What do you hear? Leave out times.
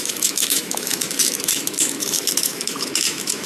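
Plastic clicks and rattles of a Transformers Optimus Prime toy's joints and panels being twisted and snapped by hand as it is transformed from robot into truck. The clicks come in irregular clusters.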